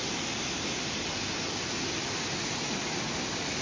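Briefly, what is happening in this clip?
Cars driving along wet, flooded streets: a steady hiss of tyres through standing water, with engines passing.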